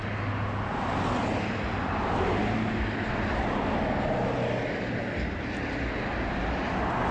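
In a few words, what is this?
car traffic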